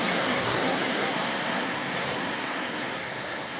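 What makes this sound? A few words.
ocean waves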